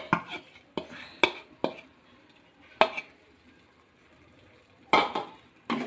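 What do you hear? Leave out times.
Wooden spatula knocking and scraping against a metal kadai as marinated chicken pieces are added to the masala. There is a quick run of sharp clicks.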